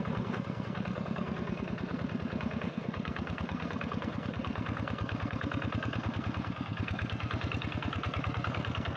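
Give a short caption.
Kubota RD85 single-cylinder diesel engine on a Yanmar hand tractor running steadily under load while its cage wheels work through paddy mud, with a rapid, even firing knock.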